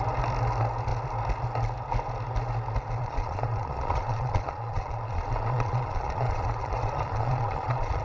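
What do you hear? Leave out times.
Bicycle riding over concrete, heard through a handlebar-mounted camera: steady wind rumble and tyre noise, with the bike and mount rattling.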